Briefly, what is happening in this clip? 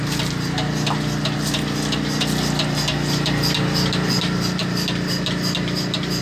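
Bucket milking machine running while milking a cow.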